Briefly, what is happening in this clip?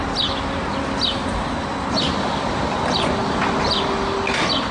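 Steady low hum of an SOB Stadler FLIRT electric train pulling away and fading.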